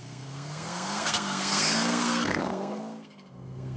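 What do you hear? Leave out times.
A Subaru approaching and passing on a snowy road, its engine getting louder and rising in pitch.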